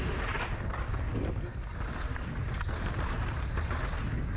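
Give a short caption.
Downhill mountain bike ridden fast over dry dirt and loose rock: a steady rush of wind buffeting the on-board camera microphone, with tyres crunching and the bike rattling and knocking over the rough ground.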